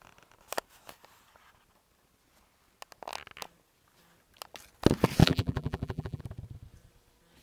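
Workbench handling noises as covering fabric is pulled taut and clamped over an aircraft elevator: scattered light clicks and a short scrape, then a loud, rapid rattle of many small clicks lasting about two seconds and fading out.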